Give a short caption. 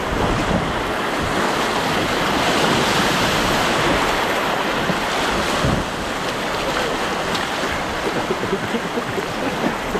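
Whitewater river rushing steadily over rapids, with wind buffeting the microphone in low thumps.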